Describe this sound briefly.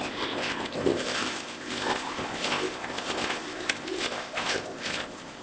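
Hands crumbling and squeezing dry red dirt in a plastic tub: soft crunching and falling soil, with scattered sharp little cracks. Pigeons coo in the background.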